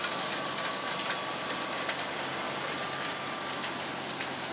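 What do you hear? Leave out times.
Minneapolis-Moline corn sheller running steadily under load, driven by an Allis-Chalmers WD45 tractor: a constant machine noise with a thin steady whine and a continuous patter of rattles as ear corn is shelled and kernels and cobs pour out.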